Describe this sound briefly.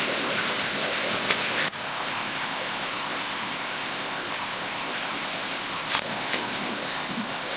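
Steady rush of running water: a forest stream, with water pouring from a bamboo pipe and splashing onto the rocks.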